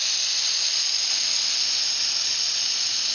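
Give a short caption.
Water jet from a garden hose spraying across a lawn: a steady hiss that swells and eases a little.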